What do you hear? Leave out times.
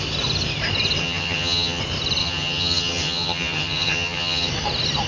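Insects chirping in steady, evenly spaced pulses, with two rhythms overlapping.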